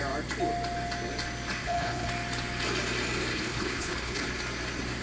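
Television game-show audio heard faintly in the room: muffled speech, a steady high tone held for about two seconds with a brief break in the middle, and a click at the start and another about four seconds in.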